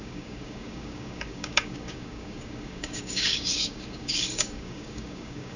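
Polymer clay sheets and tools handled on a work surface: a few light clicks, then two short scraping rubs past the middle, the second ending in a sharp click, over a steady low hum.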